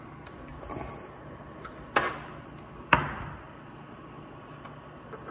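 Cable connectors being unplugged and plugged in at the back of rack-mounted power amplifiers while the amps are swapped: a few sharp clicks and knocks, the two loudest about a second apart near the middle.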